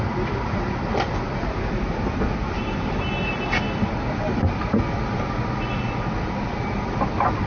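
Steady street-stall background hum with scattered sharp clicks and knocks of utensils on a steel bowl and containers, the loudest two close together about four and a half seconds in.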